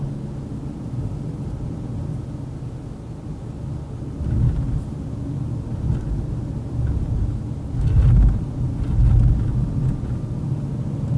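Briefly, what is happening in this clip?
Car driving along a road: steady engine hum and tyre and road noise.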